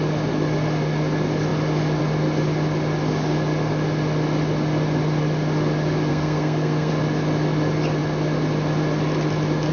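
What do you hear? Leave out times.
A steady low machine hum with a few fainter higher tones held over it, unchanging throughout.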